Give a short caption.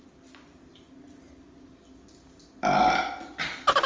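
Table eating sounds from a fried-chicken meal: clicks and crackles of chicken being pulled apart and eaten, with plastic spoons and containers tapping.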